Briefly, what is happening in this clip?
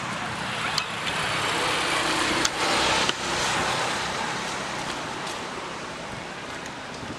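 Road traffic.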